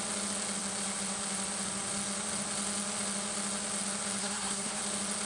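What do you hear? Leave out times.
DJI Phantom quadcopter's motors and propellers humming steadily, heard from the camera on board, with a thin high whine above the hum.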